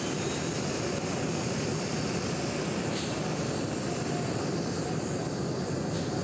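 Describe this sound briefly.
Propane torch burning with a steady, unbroken rush of flame as it heats a steel pipe socket fitting.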